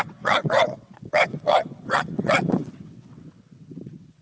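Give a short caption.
Young Shiba Inu barking.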